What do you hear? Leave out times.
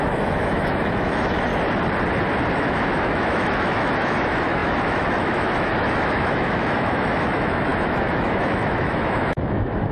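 Steady loud rush of wind and engine noise from a car driving hard at speed: the turbocharged LS2 V8 in a Toyota Celica, largely buried under wind buffeting on the microphone.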